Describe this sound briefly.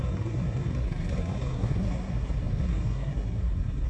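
Lifted side-by-side UTV engine running hard under load in a deep mud hole, its tyres spinning and churning through the mud.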